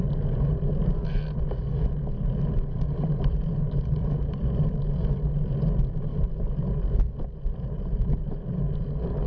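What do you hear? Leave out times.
Steady rumble of wind and road noise on the microphone of a handlebar-mounted bike camera while riding.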